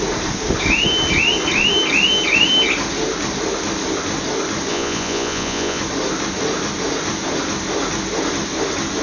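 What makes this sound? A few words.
bag-making machine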